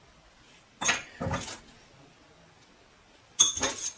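Small metal hand tools being picked up and handled on a work surface: two short faint knocks about a second in, then a cluster of sharp metallic clinks with a brief high ring near the end.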